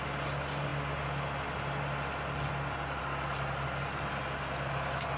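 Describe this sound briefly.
Engine of a mechanical cherry tree-shaker harvester running steadily.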